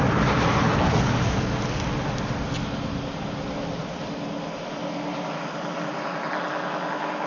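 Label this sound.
car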